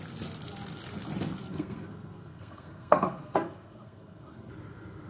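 Hot cooking water and boiled green chillies poured from a pot into a plastic colander in the sink: the water splashes and drains for about two seconds. A little past two and a half seconds in come two loud clattering knocks, half a second apart, of the pot or colander against the sink.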